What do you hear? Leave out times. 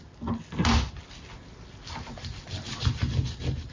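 Hands rolling a gimbap on a cutting board: the dried seaweed sheet crinkles and rustles against the rice and board.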